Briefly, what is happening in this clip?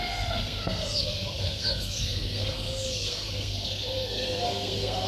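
Distant birds calling over a faint steady high hiss, with short high chirps and longer held calls.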